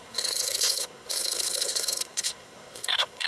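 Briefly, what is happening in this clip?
Hand saw cutting a thin wooden strip.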